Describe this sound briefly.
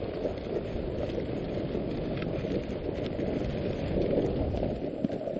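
Dog sled moving over a snow trail: a steady rushing noise of the runners sliding on the snow and wind on the microphone, with scattered small knocks.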